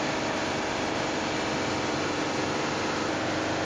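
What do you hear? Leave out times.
A foundry's centrifugal casting machine spinning with a steady, loud mechanical drone. A couple of faint steady tones run through it while molten steel is poured from a bottom-pour ladle into the spinning mould.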